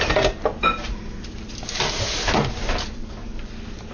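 Light kitchen handling noises: a few soft knocks and a stretch of rustling about halfway through.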